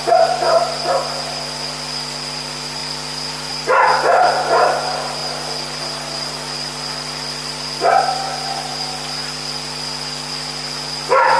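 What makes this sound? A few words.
dog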